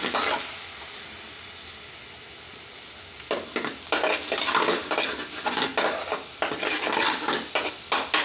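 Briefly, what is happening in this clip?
Metal spoon scraping and knocking against a frying pan as saag paneer with cream is stirred, over a steady sizzle from the pan.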